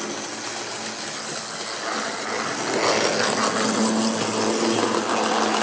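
HO-scale DF50 diesel locomotive model and its cars running along the track: a steady motor hum with wheels clattering on the rails, louder from about three seconds in as the train comes past.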